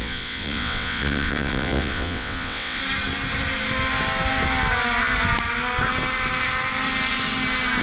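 Hexacopter drone motors and propellers humming steadily, with a few overtones drifting slightly in pitch, while wind buffets the microphone.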